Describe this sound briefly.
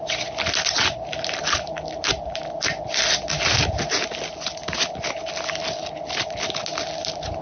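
Hands kneading, folding and squeezing glossy slime, making many irregular sticky clicks, crackles and pops. A faint steady hum runs underneath.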